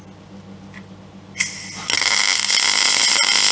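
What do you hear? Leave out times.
MIG welder plug-welding a replacement car sill panel.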